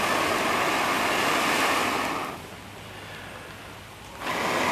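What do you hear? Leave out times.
A person blowing hard into a bracken tinder bundle with smouldering cramp balls inside, to coax the embers into flame.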